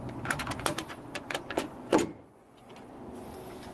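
A boat's fibreglass anchor-locker hatch being handled and shut: a run of light clicks and rattles, then the lid closing with a single thump about two seconds in.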